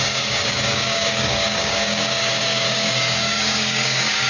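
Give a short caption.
Corded Black+Decker electric drill with a 1/8-inch masonry bit running at full speed, boring into a wall.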